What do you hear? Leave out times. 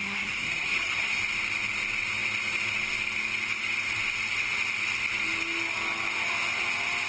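Car driven at speed on a race track, heard from a low-mounted onboard camera: a loud, steady rush of wind and road noise, with the engine note rising and falling as the car accelerates and lifts.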